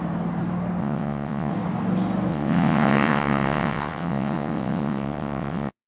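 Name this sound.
engine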